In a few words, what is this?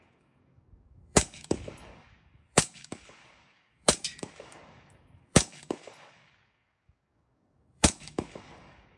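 rifle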